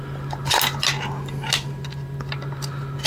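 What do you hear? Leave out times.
Irregular sharp metal clicks and scrapes of a screwdriver working inside an old cast-metal drill motor housing, prying at the spring clips that hold the field wires to the brush guides.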